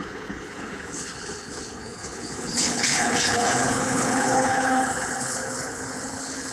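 NJ Transit train passing close by: a steady rumble of the train running on the rails that swells to its loudest about two and a half seconds in with a few sharp high clicks, holds for a couple of seconds, then fades.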